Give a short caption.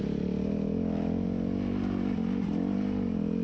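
Motorcycle engine running under way, its pitch rising and falling again and again as the revs change.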